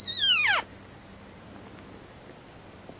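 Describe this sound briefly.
Elk calling in the rut.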